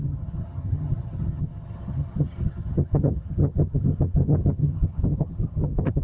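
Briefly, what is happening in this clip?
Wind buffeting the microphone from a moving vehicle: a loud, low rumble broken by irregular thumps.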